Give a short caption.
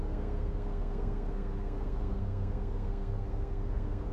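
Motorboat's engine running steadily under way, a steady whine over a low rumble of water and hull.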